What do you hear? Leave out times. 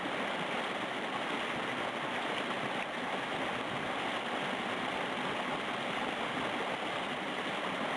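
Mountain-valley stream running over rocks and under ice, a steady rushing of water.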